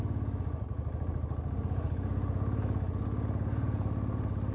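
Royal Enfield 350 cc single-cylinder motorcycle engine running steadily at low speed, heard from on board, its exhaust beat a fast, even pulse.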